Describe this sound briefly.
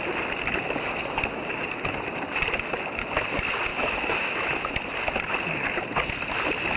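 Sea water splashing and sloshing against a sea kayak's bow as it is paddled out through choppy surf, with a steady rush of water and frequent short, sharp splashes.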